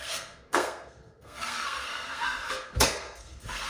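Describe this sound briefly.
Drywall taping knife scraping joint compound along a paper-taped inside corner, in repeated strokes, with scattered knocks and clicks of the knife and tools.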